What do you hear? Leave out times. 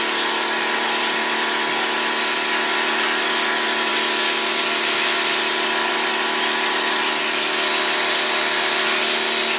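Huter electric pressure washer running under load, its motor and pump giving a steady hum while the snow foam lance sprays with a hiss.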